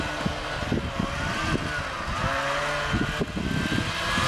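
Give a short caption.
Ockelbo Poro snowmobile engine running as it works through deep snow.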